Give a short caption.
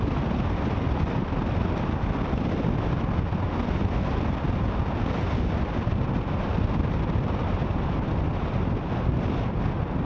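Steady rush of wind on an action camera's microphone while riding a motorcycle, with the motorcycle's engine and road noise mixed in underneath.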